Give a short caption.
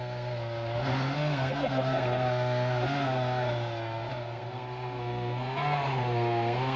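Two-stroke Husqvarna chainsaw running under load, ripping lengthwise through a log.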